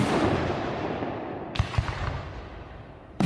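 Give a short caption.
Aerial fireworks bursting one after another.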